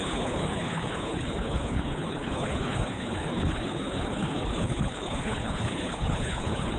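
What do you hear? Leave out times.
Whitewater river rapids rushing loudly and steadily around a kayak running through them.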